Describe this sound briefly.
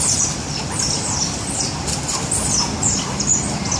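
Rapid high-pitched chirping.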